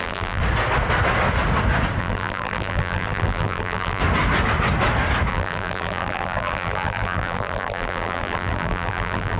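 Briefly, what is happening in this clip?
Narrow-gauge steam-hauled passenger train rolling by, its coach wheels clattering over the rails, with steam hissing.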